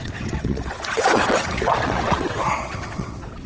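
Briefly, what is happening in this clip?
Water splashing in four short bursts, over low wind rumble on the microphone.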